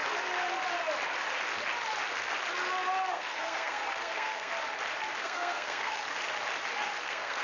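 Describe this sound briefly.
Studio audience applauding without a break, a long standing ovation, with scattered voices calling out from the crowd.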